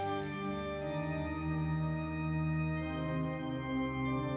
somebody checking the organ in the church before the celebration, while others are mending something on the doors